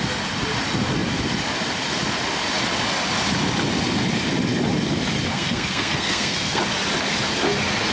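BR Standard Class 4 2-6-0 steam locomotive 76084 running slowly past along the platform: a steady hiss of steam with the clatter of its wheels on the rails. It grows a little louder as it draws alongside.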